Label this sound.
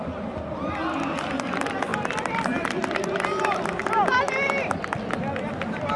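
crowd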